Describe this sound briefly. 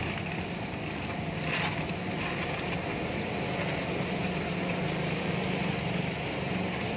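Scattered clinks and clatters of metal cooking utensils, a wire strainer and tongs against a large frying pot and metal trays, over a steady background hiss and hum.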